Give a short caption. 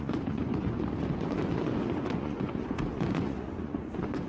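Fireworks display going off: a dense, continuous barrage of rapid bangs and crackles with no pause.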